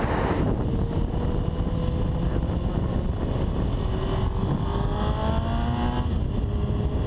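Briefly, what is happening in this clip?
Heavy wind buffeting on the microphone over a 2005 Suzuki GSX-R1000's inline-four at speed on track.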